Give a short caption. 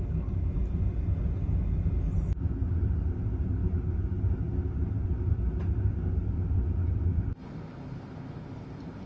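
Low, steady rumble of the Pan Star Dream ferry's engines heard from inside the ship while under way. It drops and rises abruptly several times.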